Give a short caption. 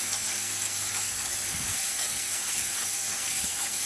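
Pressure washer running, its jet hissing steadily on stone patio slabs over a steady machine hum.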